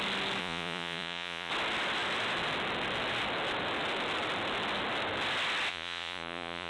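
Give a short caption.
Wind noise over the onboard microphone of a radio-controlled model plane.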